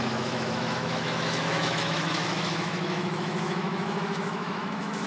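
Steady low engine drone, its pitch holding nearly level and easing slightly in loudness toward the end.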